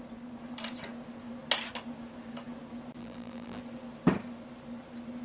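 Light clicks and clinks of small hand tools on a workbench, with one louder knock about three and a half seconds in, over a faint steady hum.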